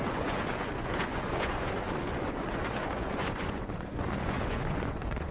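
Heavy wind buffeting the microphone of a phone held out from a Vespa scooter riding at road speed, with the scooter's running and road noise underneath.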